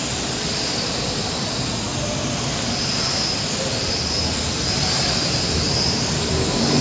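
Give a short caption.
L6036 toy quadcopter in flight: its four small motors and propellers give a steady high whine over a rushing hiss, the pitch wavering up and down as the throttle changes.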